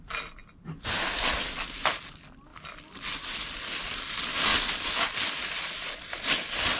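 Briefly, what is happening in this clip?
Food-preparation handling sounds: dishes and utensils clinking, with irregular crackling and rustling.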